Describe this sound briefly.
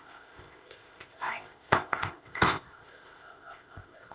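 A few sharp clattering knocks close to the microphone.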